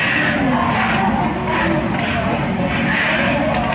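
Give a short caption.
Shop interior ambience: indistinct voices in the background over a steady low hum.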